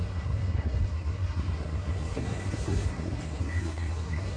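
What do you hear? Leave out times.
Freight train of autorack cars rolling past at close range: a steady low rumble of steel wheels on rail.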